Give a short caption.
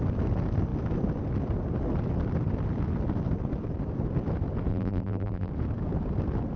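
Kit car driving along at a steady pace, with wind buffeting the microphone over the rumble of tyres and engine.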